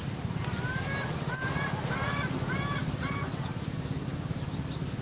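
A bird calling: a run of about six short, arching notes over roughly two seconds, over a steady low rumble.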